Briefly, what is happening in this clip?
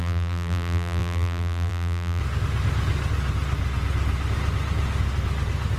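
C4 Corvette's V8 engine idling steadily, warming up after a new dual-core radiator was fitted so the cooling system can be checked for leaks.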